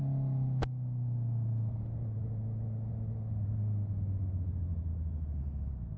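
Honda CB650R's inline-four engine running as the motorcycle is ridden, heard from the rider's seat. The engine note falls gradually as the bike slows, with one sharp click about half a second in.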